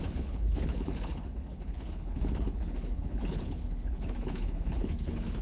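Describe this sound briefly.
Transbus Dart SLF single-deck bus heard from inside the rear saloon: its engine running under a steady low rumble.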